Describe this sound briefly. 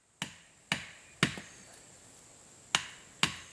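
Wooden club striking the back of a pocket knife blade, driving it into a standing tree trunk to chop out a felling wedge.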